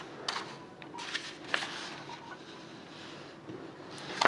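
Soft handling noise of a printed paper sheet being moved: a few brief rustles about a second apart, the loudest near the end.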